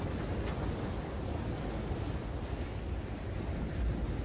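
Rough sea surf surging and breaking against concrete tetrapods on a breakwater: a steady, rumbling wash of water.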